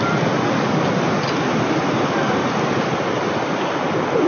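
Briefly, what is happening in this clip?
Steady outdoor rushing noise, even throughout, with no distinct events standing out.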